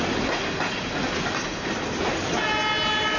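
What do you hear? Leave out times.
Diesel freight locomotive's horn blowing a long blast, a short one and another long blast, the pattern sounded for a grade crossing.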